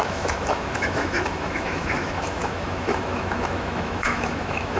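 Close-mic chewing of food, with small wet mouth clicks and smacks. One sharp click comes a little after four seconds.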